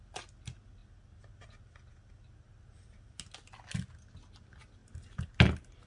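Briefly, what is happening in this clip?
Irregular small clicks, taps and short scrapes of hand tools and phone parts being handled during a smartphone screen replacement.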